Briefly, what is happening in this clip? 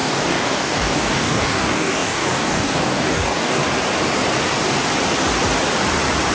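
Jermuk waterfall and the river below it, water rushing steadily.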